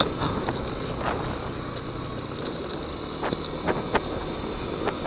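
Yamaha NMAX scooter riding over a rough, potholed road: steady engine and road noise under wind on the microphone, with a few light knocks and rattles from the bumps.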